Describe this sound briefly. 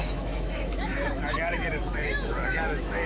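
Dodge Challenger engine held at high revs during a tyre-smoking burnout.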